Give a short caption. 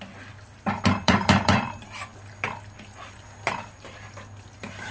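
A spoon stirring a thick semolina, sugar and food-colour mixture for rava kesari in a metal pan, scraping and knocking against the pan.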